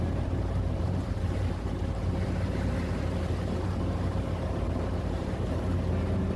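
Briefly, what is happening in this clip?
Small boat's motor running steadily under way, a constant low hum, with wind and water noise.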